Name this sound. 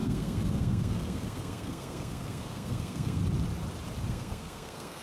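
rain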